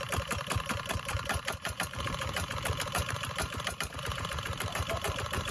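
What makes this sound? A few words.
diesel engine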